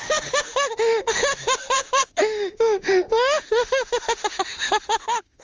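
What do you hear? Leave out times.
Small dirt bike engine revved in rapid short blips.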